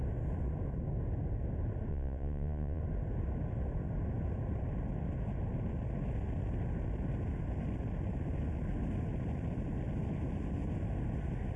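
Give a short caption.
Car driving at a steady pace: a constant low rumble of engine and road noise.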